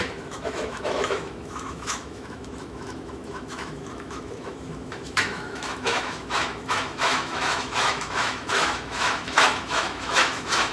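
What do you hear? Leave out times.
Cats eating wet canned food close by.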